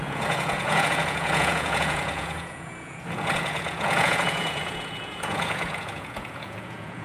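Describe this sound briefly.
Domestic sewing machine stitching fabric in a few runs that swell and ease off, over a steady low hum.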